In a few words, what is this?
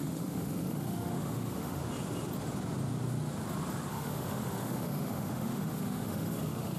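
level crossing alarm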